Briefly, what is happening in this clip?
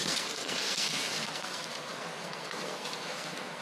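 Dry brush and twigs rustling and crackling as a hand pushes into them.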